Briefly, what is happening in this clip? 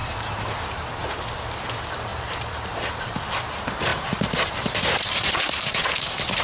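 Hoofbeats of an unshod Thoroughbred mare cantering loose on sand footing.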